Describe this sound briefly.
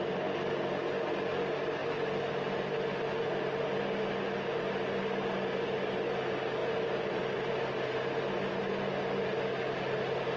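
Personal blender with an inverted cup pressed onto its motor base, its motor running steadily as it blends a thick mixture to a smooth paste.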